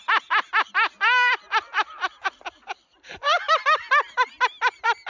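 A person laughing hard in a long string of quick 'ha' pulses, about six a second, with one drawn-out note and a short break for breath about three seconds in, then another fast run.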